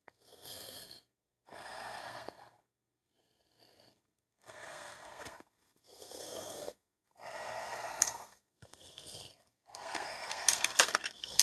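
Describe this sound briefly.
Heavy, loud breathing in and out through a plastic Darth Vader mask, imitating Vader's breathing: about ten breaths with short quiet gaps between them.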